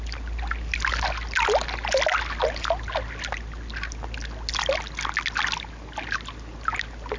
Saint-Martin-de-Boscherville, France - River bank
On the river embankment, the soft sound of the water flowing.
18 September